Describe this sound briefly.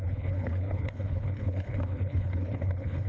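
Steady, loud rumble of a bicycle ride picked up by a seat-post-mounted GoPro Hero 2 in its housing: tyres rolling on pavement, frame vibration and wind on the camera, unbroken throughout.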